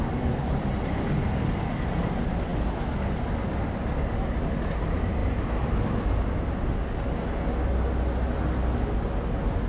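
Busy city street ambience: a steady rumble of road traffic with a low engine drone.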